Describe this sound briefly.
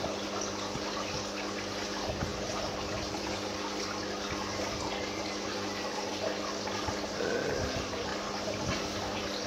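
Small submersible aquarium pump running: a steady electric hum under continuous splashing and trickling water where its outflow churns the surface.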